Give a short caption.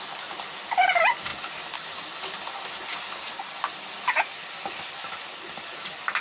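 Small clicks and taps as a window handle is pressed onto the frame with construction adhesive.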